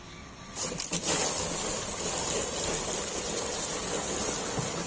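Milk poured from an aluminium milk can into a plastic tub, gushing and splashing as the stream hits the milk already in the tub. The pour starts about a second in with a few sharp splashes, then runs as a steady gush.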